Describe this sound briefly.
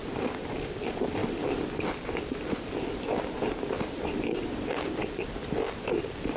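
Close-miked chewing of a mouthful of pork belly gimbap made with seaweed, rice, lettuce and pickled radish.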